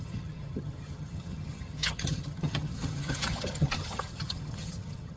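Steady low rumble on an open bass boat, with scattered sharp knocks and clicks on the deck between about one and a half and four and a half seconds in.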